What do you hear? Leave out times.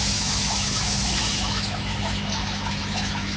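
Aquarium water bubbling and trickling over a steady low electric hum from the tank's equipment.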